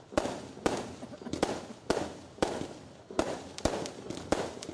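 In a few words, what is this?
fireworks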